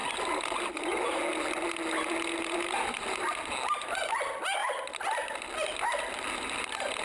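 The 22.2 V brushless electric motor of a 1/5-scale RC buggy whines, rising and falling in pitch as the buggy speeds up and slows, heard from a camera mounted on the car. Under the whine, the chassis and tyres rattle and knock over brick paving.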